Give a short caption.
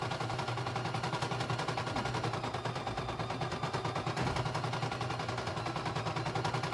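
CNY E900 portable computerized embroidery machine stitching a design during a test run: a fast, steady needle clatter with a thin whine that steps up and down in pitch now and then. It is running smoothly.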